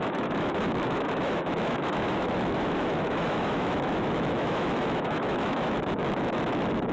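Wind buffeting the camera's microphone: a loud, steady rush of noise that never lets up.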